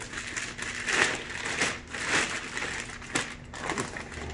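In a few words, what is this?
plastic bag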